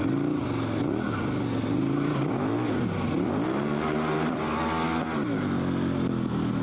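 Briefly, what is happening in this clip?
KTM 1190 Adventure R's V-twin engine revving up and down over and over as the motorcycle is ridden off-road through sand and wet dirt.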